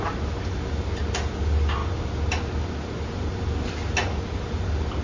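Egg-soaked bread shallow-frying in oil: scattered, irregular pops and crackles rather than a steady sizzle, the oil still coming up to heat.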